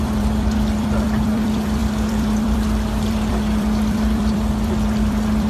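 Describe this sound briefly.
A fishing boat's engine running with a steady, even hum, under a constant rush of water.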